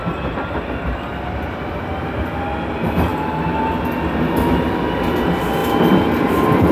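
Electric tram running, heard from inside the passenger car: a rumble of wheels on rails with a whine from the traction motors that slowly rises in pitch as the tram speeds up, growing louder toward the end.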